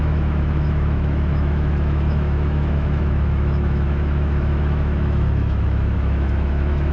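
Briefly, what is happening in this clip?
Side-by-side UTV engine running at a steady cruising speed on a dirt trail, heard from on board: a constant low drone with tyre and trail noise, with no revving or change in pace.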